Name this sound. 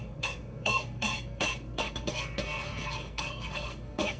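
utensil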